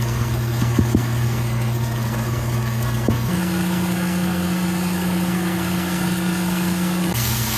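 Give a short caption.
Diced apples cooking in a ceramic frying pan on an induction hob: a steady low hum from the hob under a faint sizzle, with a few sharp taps and clicks of a spatula against the pan.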